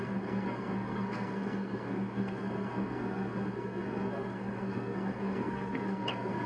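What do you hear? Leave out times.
Steady low mechanical hum with a faint thin tone above it, and scattered light clicks and taps as an aluminium block is slid and set against the tip of a dial indicator on a granite surface plate.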